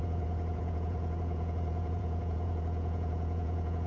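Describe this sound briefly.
Abra water taxi's inboard diesel engine running steadily as the boat crosses the creek, a constant low drone.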